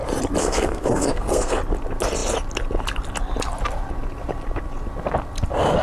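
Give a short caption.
Close-up eating of chaoshou (Sichuan wontons) in chili-oil soup.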